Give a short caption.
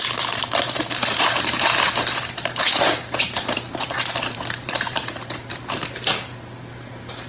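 A 2021 Bowman baseball card pack's plastic-foil wrapper is crinkled and torn open, in a run of crackling rustles.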